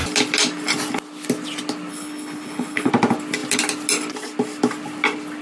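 Wooden rolling pin knocking and clicking on a silicone baking mat as dough is rolled out thin: irregular sharp taps, the loudest about half a second in and near the middle.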